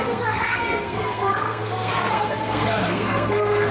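Children's voices: excited chatter and calls from several kids, over a steady low hum.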